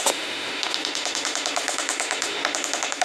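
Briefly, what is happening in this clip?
Small Gränsfors hatchet chopping a piece of beech into a wedge.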